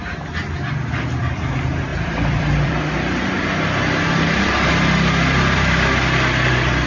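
A motor vehicle passing by: a low engine hum and tyre noise grow louder for a few seconds, peak about two-thirds of the way in, then fade away.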